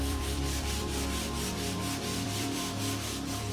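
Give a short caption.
Hand sanding a wooden furniture top with sandpaper on a yellow foam sanding block.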